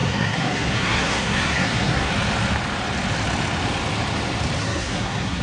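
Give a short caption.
Cars driving by one after another, their engines running at a steady note and tyres hissing on the road.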